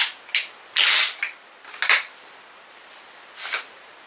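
Sharp metallic clacks from the action of a Mossberg Mariner 500 12-gauge pump-action shotgun, its slide racked back and forth: about five clacks in the first two seconds, then one fainter clack near the end.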